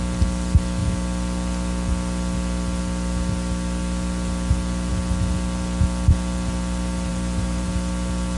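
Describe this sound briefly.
Steady electrical mains hum from the sound system, with a few soft, low thumps scattered through it.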